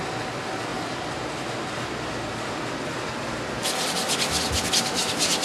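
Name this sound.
brush on paper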